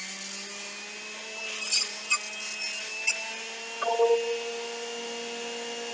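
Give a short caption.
Electric juicer's motor running with a steady whine.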